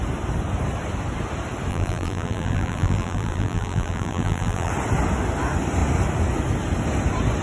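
Ocean surf breaking and washing up the shore in a steady rush, with wind buffeting the microphone in a low rumble.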